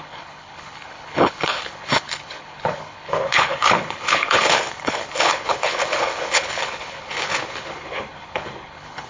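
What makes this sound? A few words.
plastic wrapping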